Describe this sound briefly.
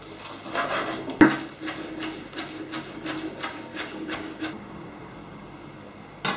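Chef's knife chopping soft, thawed spinach on a wooden cutting board.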